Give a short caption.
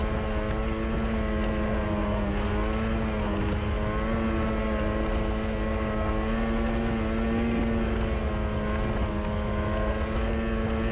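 Snowmobile engine running at steady cruising speed.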